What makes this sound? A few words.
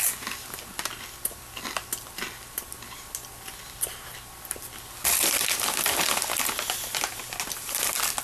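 snack bag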